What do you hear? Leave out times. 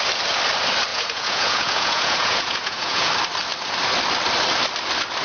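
O scale two-rail model trains running past at close range.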